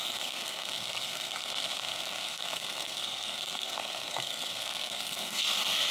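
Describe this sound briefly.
Pork neck sizzling and frying on a cast-iron pot-lid griddle.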